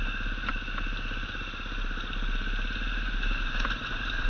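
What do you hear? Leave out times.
Enduro dirt bike's engine running at low, steady speed while riding over a rocky trail, with a few sharp clicks and knocks of stones and the bike's parts.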